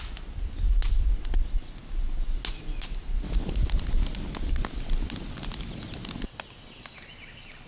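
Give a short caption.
Split-log wood fire crackling, with sharp pops and snaps at irregular intervals over a faint low rumble.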